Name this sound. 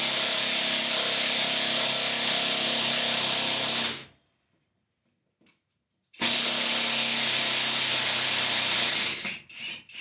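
cordless drill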